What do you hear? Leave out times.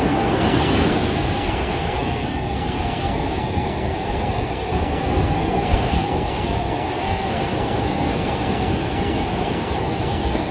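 Small surf breaking and washing up a sandy beach: a steady low rumble of waves with wind buffeting the microphone, and a few brief bursts of hiss.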